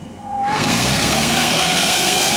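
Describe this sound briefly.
Mobile band sawmill's engine running at low revs.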